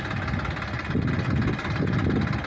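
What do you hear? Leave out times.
Massey Ferguson diesel tractor running steadily as it pulls a trolley loaded with wheat sacks.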